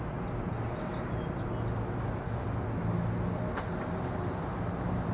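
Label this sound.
bird calls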